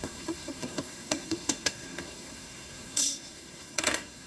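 A metal spoon clicking and tapping against a stainless steel cup while flour is spooned in, with a short scrape about three seconds in and a quick cluster of clatters near the end.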